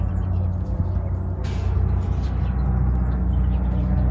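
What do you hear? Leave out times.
Outdoor ambience.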